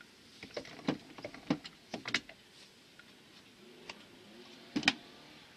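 Clicks and knocks of hands handling a wind-up acoustic gramophone's tone arm and soundbox: a quick run of small clicks early on, a single click, then a louder sharp double clack about four and a half seconds in.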